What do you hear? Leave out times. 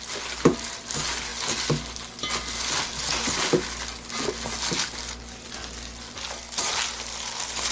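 Gloved hands tossing cut garlic chives and onion in wet chili seasoning in a stainless steel bowl: continuous rustling, squelching and plastic-glove crinkling.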